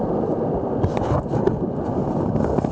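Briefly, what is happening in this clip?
Muffled rumbling and scraping from a camera being jostled and rubbed against the paddler and the inflatable boat, with several knocks, over rushing whitewater.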